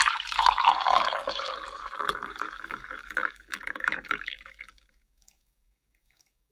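A milky drink poured in a steady stream from a vacuum flask into a mug, splashing and frothing, its pitch rising as the mug fills. The pour stops about four and a half seconds in.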